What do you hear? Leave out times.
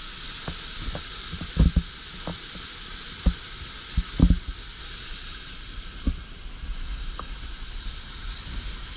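Steady hiss of a waterfall rushing over rocks, heard through wind buffeting the camera microphone.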